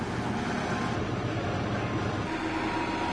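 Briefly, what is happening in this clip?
Deutz-Fahr 6060 HTS combine harvester's diesel engine running as the machine travels, a steady mechanical drone with engine tones.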